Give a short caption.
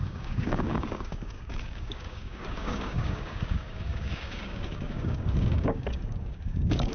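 Electric mountain bike ridden over dirt, pavers and a wooden ramp: heavy wind rumble on the microphone with the bike's frame and tyres rattling and knocking over the bumps.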